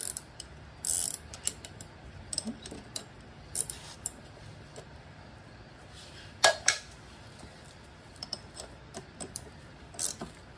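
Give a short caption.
Ratchet wrench clicking in short runs as it turns a 14 mm bolt on a motorcycle's front brake caliper.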